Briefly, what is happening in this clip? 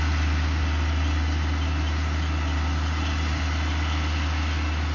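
International Harvester 856 Wheatland tractor's six-cylinder engine running steadily under load as it pulls a Vermeer 5400 Rebel round baler through the hay windrows.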